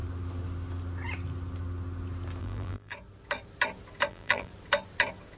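A steady low hum, then a clock ticking about three times a second, starting about two and a half seconds in.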